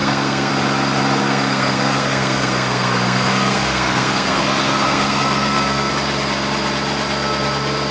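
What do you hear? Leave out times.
Small Kubota tractor's diesel engine running steadily as it drags cage wheels and a leveling board through a flooded rice paddy.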